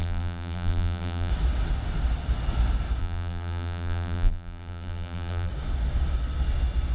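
Norfolk Southern diesel-electric locomotives running with the empty coal train stopped: a steady low engine rumble. A hiss over it cuts off abruptly about four and a half seconds in.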